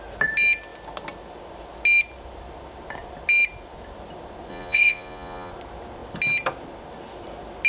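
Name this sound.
signal locator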